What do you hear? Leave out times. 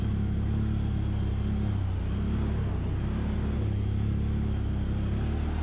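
Honda Talon X side-by-side's parallel-twin engine running as it drives along a dirt trail, its pitch rising and falling with the throttle.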